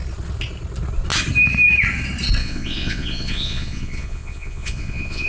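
A few faint, short high chirps over a steady low background hum, with a single sharp click about a second in; the sound cuts off abruptly at the end.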